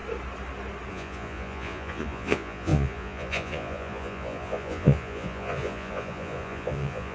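Scattered light clicks and taps of small makeup items, lipstick tubes among them, being handled and rummaged in a fabric cosmetic pouch.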